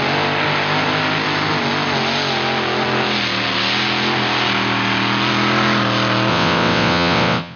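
Modified pulling tractor's engine running flat out under load as it drags the sled, a steady stack of engine tones that wavers slightly in pitch. It cuts off suddenly near the end as the pull finishes.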